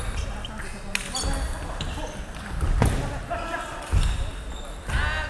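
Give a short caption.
Table tennis ball clicking off the paddles and the table in a rally, the hits ringing slightly in a large hall.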